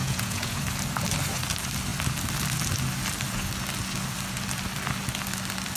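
Stir-fried rice vermicelli with chicken and vegetables sizzling in a frying pan, with scattered small crackles and pops over a steady low hum; the dish is fully cooked.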